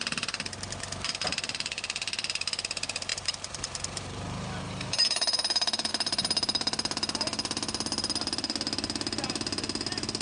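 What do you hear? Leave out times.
Jackhammer breaking up an asphalt road surface.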